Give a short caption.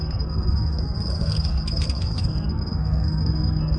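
An outdoor chorus of small calling animals.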